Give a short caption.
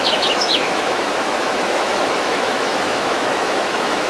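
Rapids rushing steadily over rocks, with short songbird trills heard through the water noise several times.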